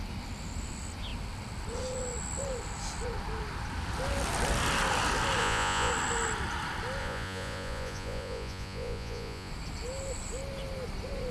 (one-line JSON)
{"title": "Via Rhôna, Vions, France - ça roule", "date": "2022-07-10 11:55:00", "description": "Au bord de la via rhôna, quelques insectes dans les talus, un loriot dans un bosquet, cigales en fond, quelques cyclistes de passage, sous l'ardent soleil et un léger vent de Nord.", "latitude": "45.83", "longitude": "5.80", "altitude": "236", "timezone": "Europe/Paris"}